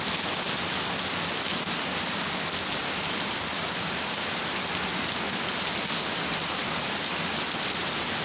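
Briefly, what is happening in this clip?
Steady rain: an even, bright hiss of many falling drops pattering on a surface, with no let-up.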